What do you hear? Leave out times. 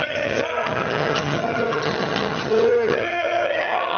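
Live sound of a basketball game on a hardwood gym floor: the ball bouncing, sneakers squeaking, and players' voices calling out.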